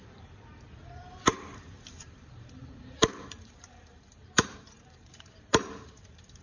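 Steel cleaver chopping into a tree limb: four sharp strikes of the blade into the wood, about a second or more apart.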